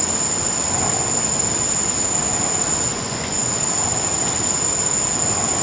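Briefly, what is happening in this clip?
Insects sounding steadily on one high tone throughout.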